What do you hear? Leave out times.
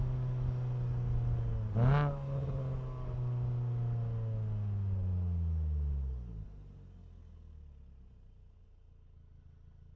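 Alfa Romeo 147 Twin Spark four-cylinder engine heard through a FORCE-G aftermarket exhaust.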